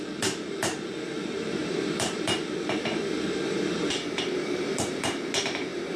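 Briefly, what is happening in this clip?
Hand hammer striking a red-hot steel file on an anvil, forging it into a drawknife blade.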